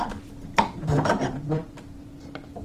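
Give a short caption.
Handling sounds at a wooden workbench: a hand rubbing across a carved wooden panel.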